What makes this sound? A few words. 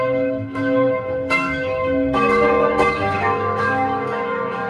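church bell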